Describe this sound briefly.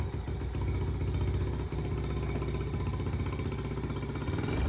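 1972 Honda CT70's small single-cylinder four-stroke engine started from cold. A few faint knocks come first.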